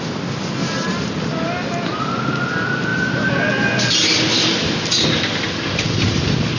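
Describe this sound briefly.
City street ambience: a steady low traffic hum.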